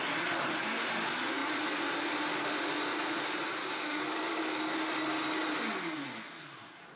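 Countertop blender motor running at high speed, blending fruit, avocado and almond milk into a thick puree. Its pitch steps up slightly in the first second or two and holds steady, then falls and winds down near the end as the blender is switched off.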